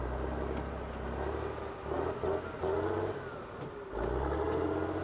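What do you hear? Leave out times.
Tatra 813 8x8 trial truck's diesel engine running at a moderate steady pace.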